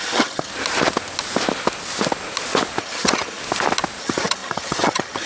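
Footsteps crunching in fresh snow: a continuous run of short, irregular crunches and clicks at walking pace.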